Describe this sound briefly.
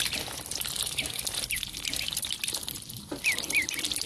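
A group of ducklings peeping continually with many short, high calls, while dabbling with their bills in a shallow basin of water, with faint splashing and slurping.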